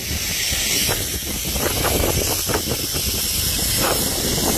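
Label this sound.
zipline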